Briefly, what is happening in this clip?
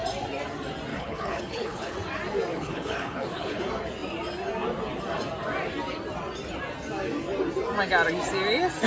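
Many people talking at once in a busy restaurant dining room: a steady mix of indistinct voices.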